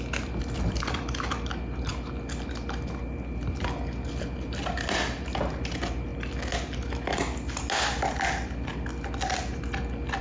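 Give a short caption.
Belgian Malinois gnawing a beef rib bone.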